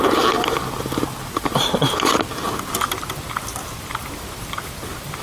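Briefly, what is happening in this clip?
A few scattered knocks and thumps on a small fishing boat's deck while a just-landed striped bass is handled.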